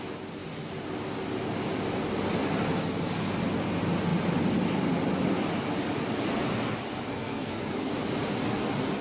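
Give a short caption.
Steady machinery noise of a steel drum production line running, with a faint steady hum under it.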